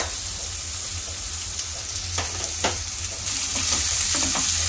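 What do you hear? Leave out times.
Potato cubes frying with onions and spices in a nonstick frying pan, sizzling steadily, with a spatula knocking and scraping against the pan a few times.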